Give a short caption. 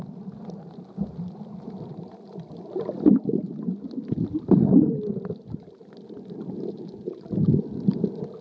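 Muffled underwater rumbling and sloshing of water against an iPhone's sealed Lifeproof case held beneath the surface, coming in irregular surges.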